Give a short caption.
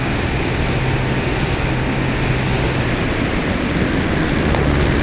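Wind rushing over a wing-mounted camera on a Parkzone Radian electric glider in flight, with the hum of its brushless electric motor and propeller.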